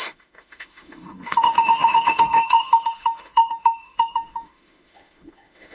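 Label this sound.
sheep bell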